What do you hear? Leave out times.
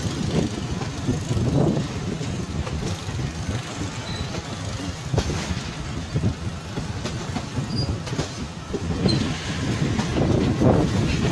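Passenger train running, heard from on board.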